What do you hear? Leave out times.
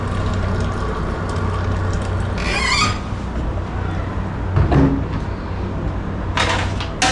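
A few light clicks and knocks.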